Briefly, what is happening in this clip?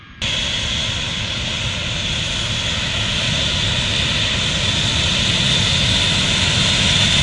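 Jet engines of a US Air Force B-52H Stratofortress bomber (eight turbofans) at takeoff power.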